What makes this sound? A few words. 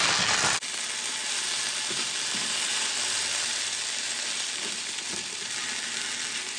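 frying potatoes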